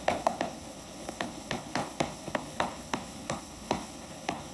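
Stylus tip tapping and clicking on a tablet screen while handwriting, an irregular series of short sharp clicks.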